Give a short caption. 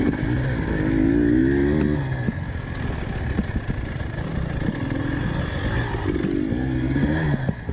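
Dirt bike engine revving up and down as it is ridden.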